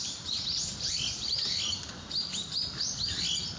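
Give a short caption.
Birds chirping and twittering in quick clusters of short high notes, repeating throughout, over a steady low background rumble.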